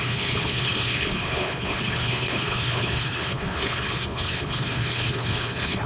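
Airbrush spraying pink paint onto acrylic nails on a low setting: a steady hiss, with a few faint ticks in the second half.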